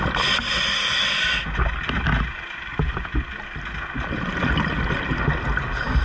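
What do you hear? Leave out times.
Underwater sound of a scuba diver breathing through a regulator.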